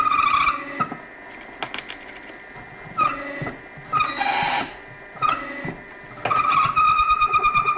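A large step drill in a mini mill cutting through a metal plate under heavy load, giving a high squeal that comes and goes. The squeal pulses several times half a second in its last stretch. Between the squeals there is quieter scraping with scattered clicks and a short harsh hiss about halfway through.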